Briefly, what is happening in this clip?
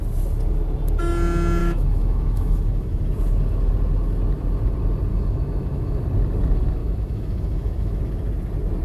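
Steady road and engine rumble inside a moving car's cabin.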